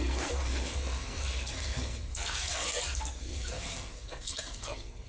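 Water sloshing and splashing in a shallow tub as a mass of live eels writhes in it, in uneven surges with a few sharp drips or slaps, over a low steady hum.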